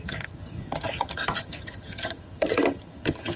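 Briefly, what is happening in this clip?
Light handling noises: a few sharp clicks and knocks with some rustling over a faint low hum.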